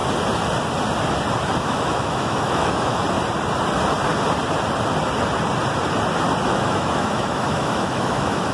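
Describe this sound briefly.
Steady rush of river water tumbling over rocky rapids, a constant even hiss without a break.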